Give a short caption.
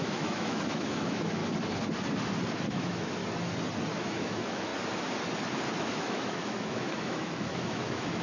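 Steady rush of churning water from a fishing boat's wake while the boat is underway, with wind buffeting the microphone.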